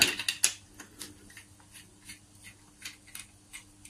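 Screwdriver working the screws of a brass mortice lock's front plate: a quick cluster of small metallic clicks and scrapes in the first second, then sparse faint ticks.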